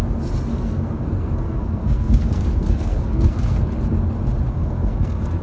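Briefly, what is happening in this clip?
Steady low rumble of road and engine noise inside a moving car's cabin, with a few faint clicks.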